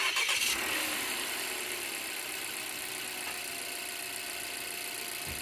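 2015 Volvo S60 engine starting with the fusible link in its battery-to-starter cable jumped out: the starter cranks for under a second, the engine catches suddenly, and it settles into a steady idle. The start shows the fault lies in the fusible link, which had been starving the starter of voltage so it only clicked.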